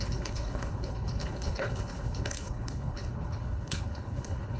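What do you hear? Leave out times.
Scattered small clicks and scratches of hands picking at a stubborn plastic safety seal on a skincare container.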